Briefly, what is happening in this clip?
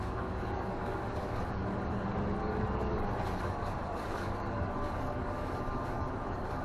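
Isuzu city bus driving along at a steady pace, heard from inside the cabin: continuous engine and road noise with faint steady tones over it.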